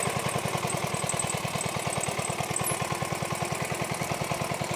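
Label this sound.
tractor engine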